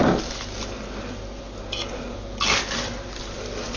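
Soft rustling of maple-leaf sprigs being handled and fitted into a small glass tube. A short brush opens, and a few faint rustles follow about two and three seconds in.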